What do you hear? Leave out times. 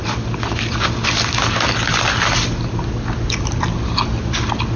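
Close-miked chewing of a steak street taco.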